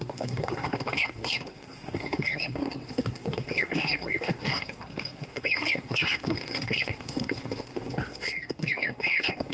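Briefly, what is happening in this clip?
A group of Pekin ducklings peeping continuously: many short, high calls overlapping one another.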